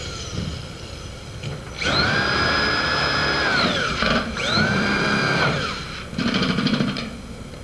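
Cordless drill driving screws through a steel wall panel into the building frame. It runs twice: a steady motor whine of about two seconds and then about one second, each spinning up at the start and winding down at the end, followed by a short rattling burst.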